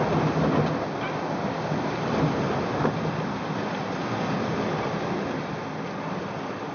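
Water rushing and churning in the wake of a sailing catamaran running fast downwind, with wind over the boat.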